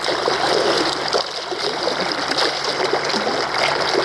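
Lake water rushing and splashing close to the microphone as a wakeboard is pulled across the surface: a steady hiss with many small gurgles and splashes.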